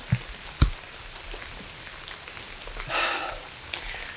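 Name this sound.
clicks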